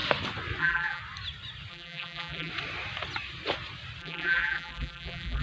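A bird calling twice, two short calls about three and a half seconds apart, with a few faint clicks.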